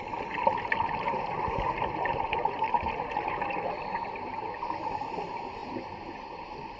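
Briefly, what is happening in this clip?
Underwater sound through a camera housing.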